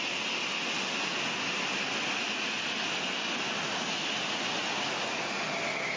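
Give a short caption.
F-16 fighter's jet engine running, a steady high-pitched whine over a rushing noise.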